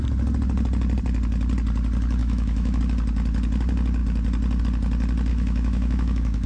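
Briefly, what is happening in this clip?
Can-Am Renegade 1000 ATV's V-twin engine under way.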